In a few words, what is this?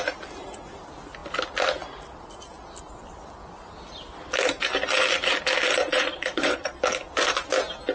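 screws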